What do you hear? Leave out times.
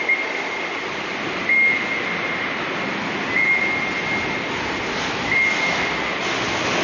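Potato-processing line machinery running with a steady mechanical noise.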